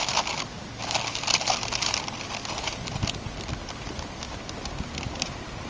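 Plastic bag of powdered groundbait crinkling in two rustly spells as it is torn open and handled, then scattered light clicks and taps as the bag and a small cup are handled.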